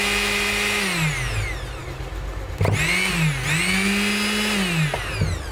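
Prestige mixer grinder's bare brushed motor running on direct mains at full speed with a high whine, twice: it winds down about a second in, is switched on again about three seconds in, and winds down again near the end. Its reaching full speed shows the repaired wiring has brought the motor back without a new field coil.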